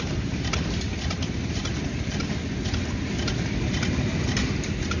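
Scale-model multi-cylinder gas engine running steadily, nice and quiet, at an even speed, with light clicking from its moving parts over a low hum.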